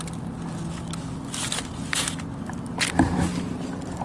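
Scattered short crackles and rustles of newspaper being handled as a salmon is gutted on it with a knife, over a faint steady low hum.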